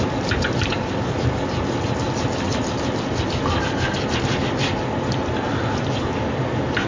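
Kitchen knife slicing raw pork belly on a plastic cutting board: a few light taps of the blade on the board, a cluster just under half a second in and more around the middle and near the end, over a faint steady background hum.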